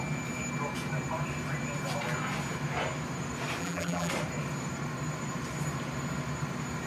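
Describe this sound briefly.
Steady hum and drone of a glass-shop furnace and its burner blower, with a few light clicks of the steel blowpipe being rolled along the bench arms.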